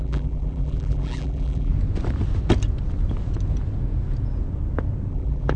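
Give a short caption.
A zipper on a bag being opened.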